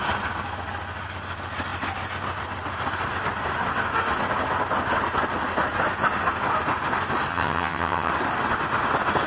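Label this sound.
freight train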